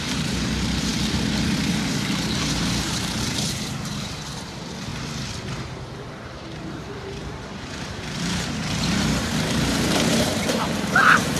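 Small minibike engines running, fading in the middle and getting louder again toward the end as two minibikes ride closer. A brief higher-pitched sound cuts in near the end.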